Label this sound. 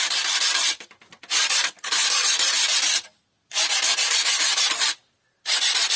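file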